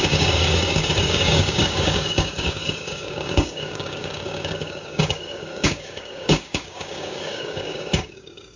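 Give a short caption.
Paraffin-wax and gaseous-oxygen hybrid rocket engine firing.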